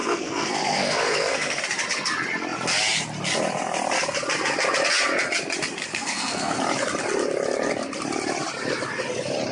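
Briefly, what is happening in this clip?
Several small motorcycles' engines revving as the bikes ride past one after another, the pitch rising and falling with each pass.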